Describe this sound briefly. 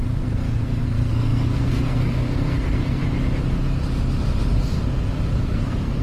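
2019 Honda CB500X's parallel-twin engine running at a steady cruising speed, its note holding even throughout, with road noise over it.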